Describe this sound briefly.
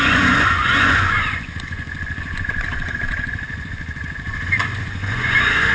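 Quad ATV engine running under load through deep mud, its pitch rising and falling with the throttle.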